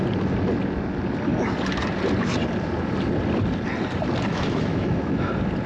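Wind buffeting the microphone over water lapping against a small boat's hull, with a brief knock about three and a half seconds in.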